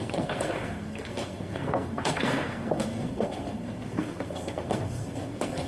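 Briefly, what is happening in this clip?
Irregular sharp clicks and taps of wooden chess pieces being set down and chess clock buttons being pressed at several blitz games in the same room.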